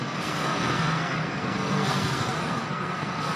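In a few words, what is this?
background hum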